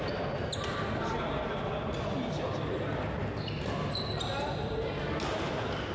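Badminton rally in a large sports hall: sharp racket strikes on the shuttlecock, a loud one about half a second in and another near the end, with short high shoe squeaks on the court floor over a steady murmur of voices.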